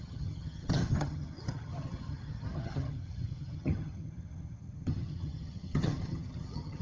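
Several sharp thuds and knocks of BMX bikes hitting the wooden ramps, the loudest about half a second in and another near the end, over a low rumble of tyres rolling on the ramp surface.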